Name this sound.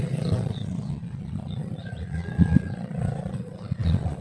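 wind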